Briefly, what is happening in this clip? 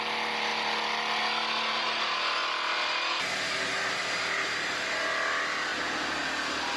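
Ryobi jigsaw cutting a wooden ceiling board, its motor running steadily and loudly.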